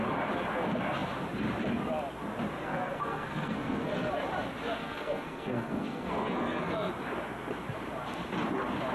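Several people talking over one another, not clearly, over a steady background rumble and clatter of a busy bowling alley.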